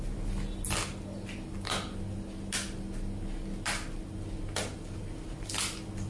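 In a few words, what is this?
lettuce tearing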